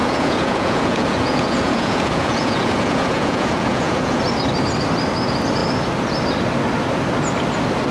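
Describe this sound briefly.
Outdoor nature ambience.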